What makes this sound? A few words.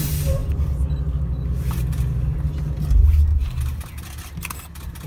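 bus engine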